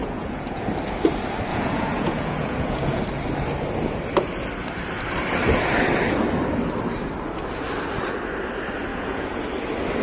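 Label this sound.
thickness gauge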